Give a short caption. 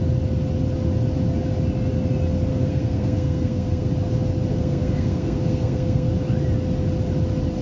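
Steady cabin roar of a Boeing 737-800 on final approach, heard from a window seat over the wing: its CFM56 engines and the airflow make an even low rumble, with a steady tone held just below 500 Hz.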